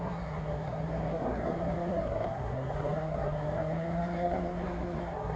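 Land Rover Discovery's engine working under load as the 4x4 crawls up a muddy slope. The revs sag about two seconds in, pick up again, and sag briefly once more near the end.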